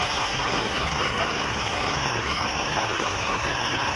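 Water gushing out of a large pipe outlet into a pond, a steady splashing rush.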